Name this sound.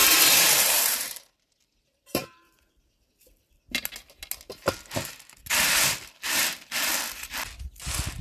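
chickpeas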